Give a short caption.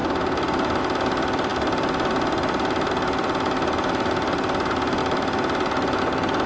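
Super 8 film projector running steadily: a constant motor hum with several fixed tones over the film transport's mechanical whirr.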